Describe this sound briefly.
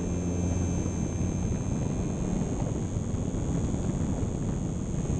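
Onboard sound of a HobbyZone Super Cub LP radio-controlled model plane in flight: its electric motor and propeller running steadily under loud wind rush over the microphone.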